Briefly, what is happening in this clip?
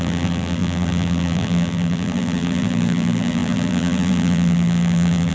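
Heavy diesel engines of a Kenworth log truck and a tracked log loader running, with the engine note stepping up and down several times as the loaded truck moves off through the mud.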